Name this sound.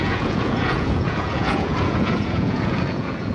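aircraft engine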